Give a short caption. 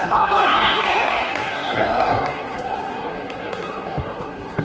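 Voices shouting and calling out in a large hall throughout, with repeated sharp thuds and slaps from the kickboxers' kicks, punches and footwork on the mats.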